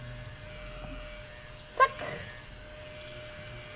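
Small handheld desk vacuum cleaner running with a steady, thin hum as it is pushed over a table, sucking up pencil shavings. The hum dies away near the end.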